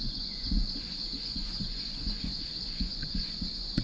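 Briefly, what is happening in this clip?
Steady high-pitched drone of insects, unbroken throughout, over irregular footsteps rustling through dry leaf litter with scattered small clicks of twigs.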